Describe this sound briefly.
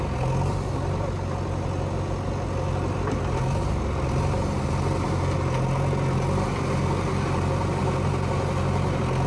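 Heavy diesel engine running steadily at low, near-idle speed.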